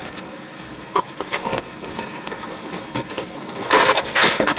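Pliers and the photocopier's plastic document-feeder cover clicking and knocking as a stuck, broken screw lock is gripped, with one sharp crack about three and a half seconds in followed by a few lighter clicks.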